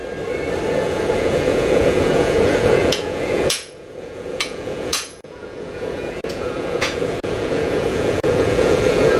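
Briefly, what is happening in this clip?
Hand hammer striking hot square steel bar on an anvil.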